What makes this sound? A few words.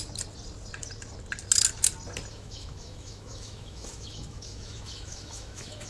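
ratchet wrench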